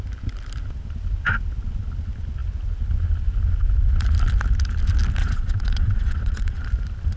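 A Pembroke Welsh corgi shuffling and scrabbling in packed snow inside a snow hole, over a steady low wind rumble on the microphone. There is one sharp sound about one and a half seconds in, and a spell of crunching and scratching from about four to six seconds in.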